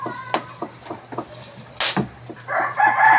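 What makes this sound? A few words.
rooster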